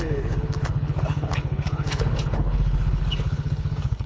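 A small motorcycle engine idling loudly and close by: a fast, even low putter, with people's voices over it.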